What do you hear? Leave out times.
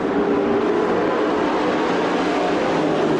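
Engines of several dirt-track race trucks running hard in a pack, a loud steady mix of overlapping engine notes at different pitches.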